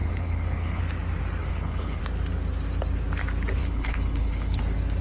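Royal Enfield Bullet motorcycle's single-cylinder engine running steadily at low speed, a deep even thump, with a few faint high chirps and small clicks over it.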